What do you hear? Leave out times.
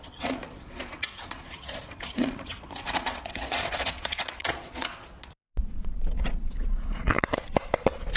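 Ice being bitten and chewed close to the microphone, a fast run of crisp crunches.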